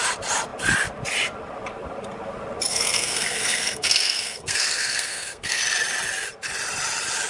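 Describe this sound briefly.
A turning tool cutting a large wood blank spinning on a lathe: a rough, noisy scraping as shavings come off.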